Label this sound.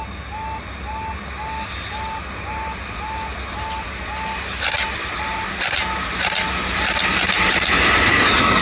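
train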